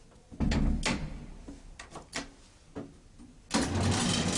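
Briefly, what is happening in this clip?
A door being worked.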